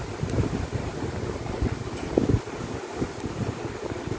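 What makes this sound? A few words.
glass bowls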